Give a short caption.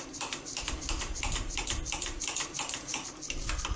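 Lathe tailstock handwheel being cranked to wind the quill out: a quick, uneven run of light mechanical clicks with a few dull knocks.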